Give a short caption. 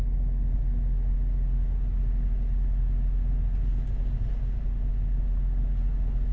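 A London bus running along the road: a steady low rumble of engine and road noise with a constant low hum.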